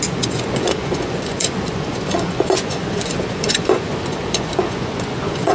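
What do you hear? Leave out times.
Metal spokes clicking and ticking against each other, the hub and the rim as they are threaded through while lacing a BMX wheel.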